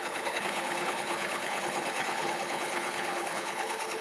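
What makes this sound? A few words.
slitting saw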